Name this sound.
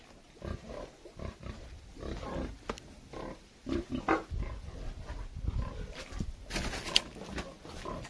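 pig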